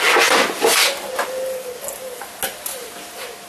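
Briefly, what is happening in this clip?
Metal clicks, knocks and scrapes from a screwdriver and the sheet-steel side cover of a Sieg SC4 lathe's headstock as the cover is unscrewed and taken off. They come as a handful of separate knocks.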